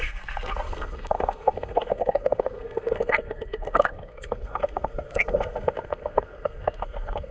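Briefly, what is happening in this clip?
Muffled underwater sound through a submerged camera.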